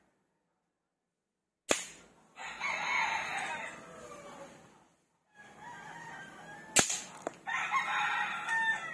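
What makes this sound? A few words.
air rifle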